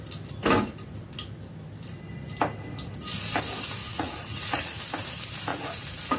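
Crushed ginger and garlic hitting hot oil in a frying pan: after a few light knocks, a loud sizzle starts about two and a half seconds in and keeps going, with the spatula clicking against the pan and board.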